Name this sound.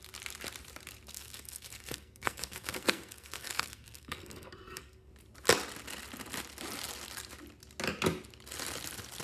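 foil balloon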